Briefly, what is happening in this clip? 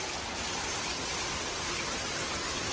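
Heavy downpour of rain falling on trees, shrubs and a paved path: a steady, even hiss without breaks or thunderclaps, like an air conditioner blowing.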